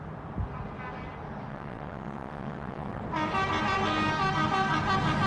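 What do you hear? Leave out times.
Tractor engines running steadily as the convoy comes along the road.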